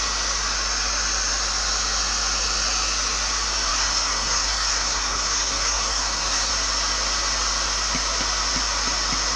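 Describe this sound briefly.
Resanta handheld heat gun running steadily on its first speed setting, an even hiss of fan and blown hot air, as it heats a seized angle-grinder disc nut to loosen it.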